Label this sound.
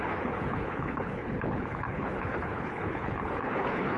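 wind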